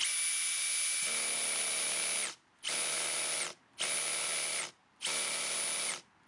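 Makita XGT 40V HP002G cordless hammer drill driving a screw in screw mode on clutch setting 1. It runs with a steady motor whine for about two seconds, then a lower buzzing rattle joins in as the clutch slips once the screw reaches the set torque. Four more short trigger pulls follow, each with the clutch slipping.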